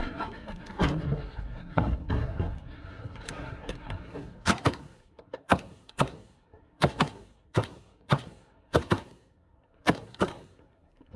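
A few heavy thumps, then a string of about a dozen gunshots, many fired in quick pairs, at steel plate targets.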